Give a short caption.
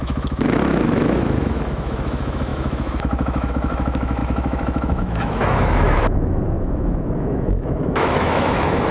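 Motorcycle engine running as it is ridden through city traffic, its pitch shifting with the throttle, over steady wind and road noise.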